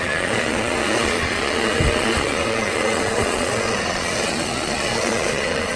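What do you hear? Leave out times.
Shark Navigator upright vacuum running steadily while pushed back and forth over a rug.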